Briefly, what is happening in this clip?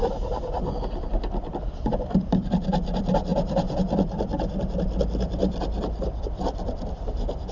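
Continuous fast scraping and rubbing, a tool worked back and forth against the van's interior trim and body panel.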